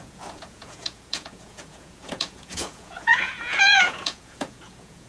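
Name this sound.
cat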